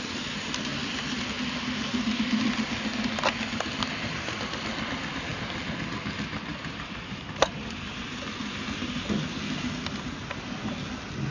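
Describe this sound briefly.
N gauge model trains running on the track.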